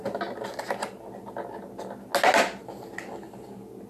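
A clear plastic takeout clamshell being handled and opened, ticking and clicking, with one loud plastic crackle about halfway through.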